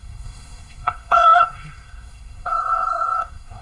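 Two touch-tone keypad beeps of the '2' key over the phone line, the first short and loud, the second longer and softer, about a second and a half apart, after a small click. They select option 2 in the phone menu, to reach a live representative.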